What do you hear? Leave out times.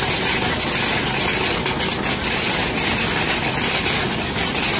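Date sorting line machine running: a steady mechanical hum and hiss, with rapid, irregular clicks and ticks all through.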